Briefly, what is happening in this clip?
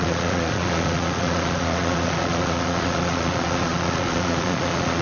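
2006 OKK VP600 five-axis vertical machining center running: a steady mechanical hum with a held whine.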